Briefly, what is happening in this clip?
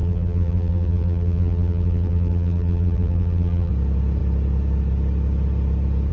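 Steady low mechanical hum with a rumble, unchanging in pitch and level.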